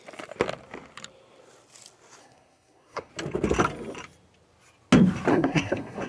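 Clattering and scraping of gear being handled by hand, in scattered clicks with two louder bursts of bumping about three and five seconds in.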